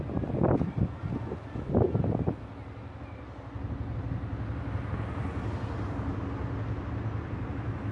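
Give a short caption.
Wind buffeting the microphone of a motorcycle riding at speed, in loud gusts.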